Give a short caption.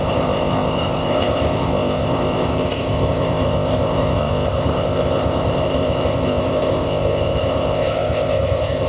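2012 Harley-Davidson Fat Boy Lo's V-twin engine running steadily under way at road speed, recorded from a camera on the bike. The engine note rises and falls slightly a couple of times.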